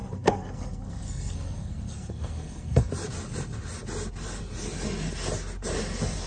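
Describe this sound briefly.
Hands fitting the plastic cabin air filter cover under an Audi's dashboard: plastic rubbing and scraping, with scattered clicks and knocks as the cover's clips are pushed into place.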